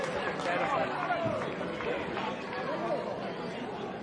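Indistinct chatter of rugby players on the pitch, faint and distant through the pitchside microphones, with no commentary over it.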